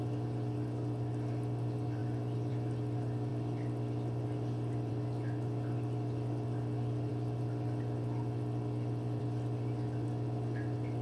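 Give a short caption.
Aquarium pump running with a steady, even hum, and water moving through the tank.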